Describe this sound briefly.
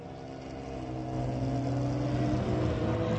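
Porsche race cars running past on the circuit, several engines overlapping.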